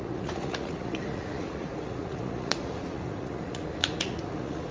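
A few faint, sparse clicks and light taps of a small facial-oil bottle and its packaging being handled, the sharpest nearly three seconds in and a quick group of three a little after four seconds, over a low steady room hum.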